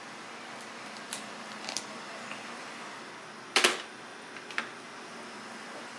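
A cooked mud crab being broken apart by hand, its shell giving a few sharp clicks and one much louder knock about three and a half seconds in, over a steady low kitchen hum.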